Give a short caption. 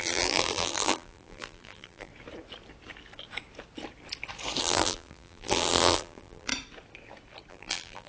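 Close-up eating of chewy noodles in spicy broth.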